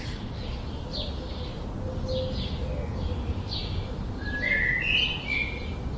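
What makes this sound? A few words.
bird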